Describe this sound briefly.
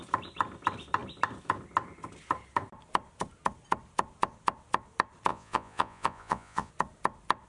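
Cleaver chopping on a thick wooden chopping block.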